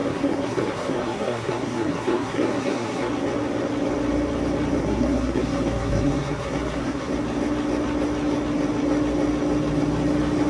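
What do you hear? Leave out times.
Cotton candy machine running: its spinning head motor hums steadily at one pitch while floss is spun out.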